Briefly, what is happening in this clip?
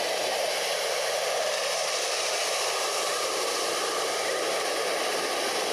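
Steady outdoor ambient noise: a constant rushing hiss with faint crowd chatter beneath it, with no distinct events.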